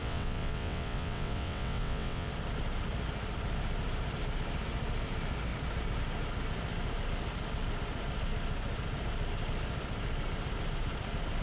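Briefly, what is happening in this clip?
Honda PCX scooter's single-cylinder engine idling steadily.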